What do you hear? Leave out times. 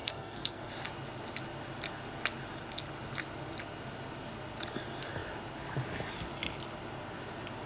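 Close-up mouth sounds of a person chewing a tortilla-wrapped cheeseburger-and-fries sandwich: irregular small clicks and smacks as she chews and bites.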